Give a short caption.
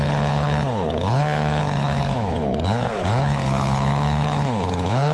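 Two-stroke chainsaw cutting through lake ice, running steadily at high revs.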